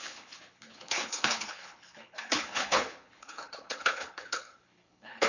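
Plastic kitchen food chopper being taken apart, its lid and bowl clicking and clattering in irregular bursts, with a Ziploc bag rustling. The loudest knock comes near the end, after a short lull.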